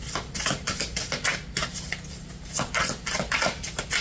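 Tarot cards being shuffled by hand: a run of soft, uneven card snaps and slaps coming in small clusters.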